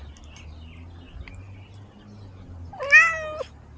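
A domestic cat meows once, a short call about three seconds in, over a low steady rumble.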